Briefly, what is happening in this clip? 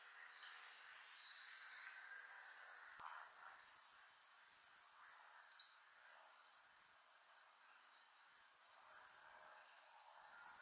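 European greenfinch nestlings begging for food at the nest.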